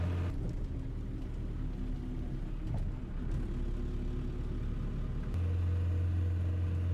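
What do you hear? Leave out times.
Iveco minibus engine running with a steady low drone. The pitch and level jump abruptly several times.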